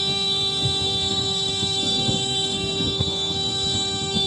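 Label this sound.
horn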